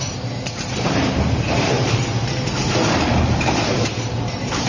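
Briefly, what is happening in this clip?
Transfer stamping press line running.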